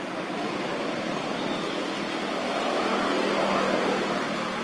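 A motor's steady hum over a broad rushing background, swelling slightly about three seconds in and easing off near the end.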